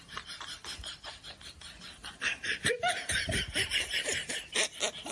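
A person laughing in quick, short pulses, at first faint and then louder from about halfway through.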